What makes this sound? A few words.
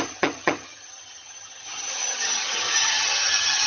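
hammer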